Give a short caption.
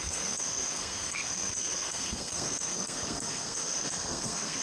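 Open-country ambience: a steady, high-pitched insect chorus pulsing regularly.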